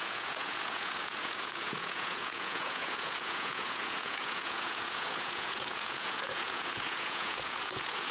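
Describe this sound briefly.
Beef frying on an electric hot plate.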